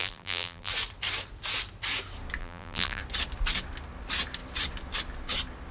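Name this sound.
spray can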